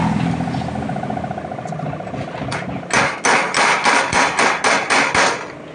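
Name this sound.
hammer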